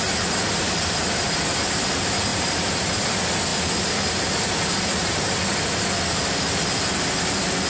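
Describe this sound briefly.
Heavy engine running at a steady speed: a constant loud drone, with a low hum under an even hiss.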